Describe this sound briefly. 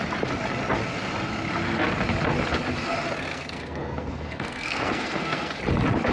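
Mountain bike riding down a dirt forest trail: tyres rolling over dirt and roots, and the bike rattling with many small knocks over the bumps.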